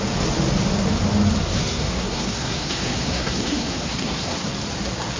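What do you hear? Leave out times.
Eel pieces sizzling steadily on a wire mesh grill.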